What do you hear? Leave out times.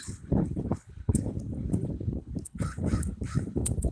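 A large flock of crows cawing over and over, many birds calling at once.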